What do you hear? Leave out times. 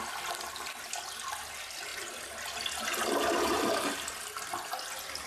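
A 1987 INAX (LIXIL) siphon-jet toilet flushing from a flush valve.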